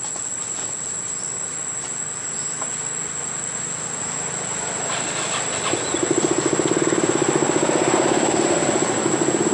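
Steady high-pitched insect drone. About halfway through, a pulsing engine sound swells in, is loudest for a few seconds, then eases off.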